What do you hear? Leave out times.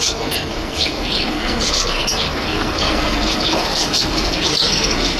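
Rosy-faced lovebirds chattering: a dense, unbroken run of short, high chirps and squawks.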